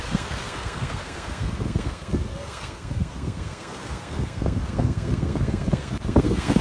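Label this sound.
ocean waves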